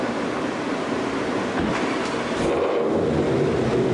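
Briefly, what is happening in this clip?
2020 Shelby GT500's supercharged 5.2-litre V8 running through a Lethal Performance track exhaust while strapped on a chassis dyno.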